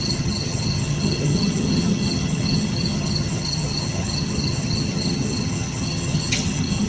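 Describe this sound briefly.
Night-time crickets and other insects.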